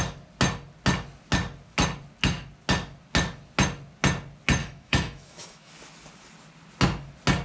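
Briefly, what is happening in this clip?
Hammer blows on a bolt used as a rivet set, peening over the rivets that hold a new lining to a David Brown tractor brake shoe clamped in a vise.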